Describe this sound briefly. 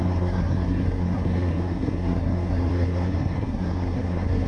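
Robinson R22 helicopter in flight, heard from inside the cabin: a steady drone of engine and rotor, with a thin high whine that drifts slightly up in pitch.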